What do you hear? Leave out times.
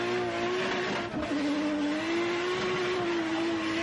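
A race car's engine, heard from inside the cabin, revving hard, its pitch repeatedly climbing and dropping, with tyre squeal as the car is driven hard.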